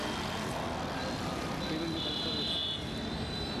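Busy road traffic noise with motorcycle engines passing close and voices in the crowd. A high steady tone sounds for about a second in the middle.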